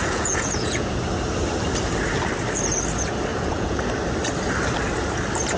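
Steady rush of a flowing river, with brief high squeaks about half a second in and again around three seconds.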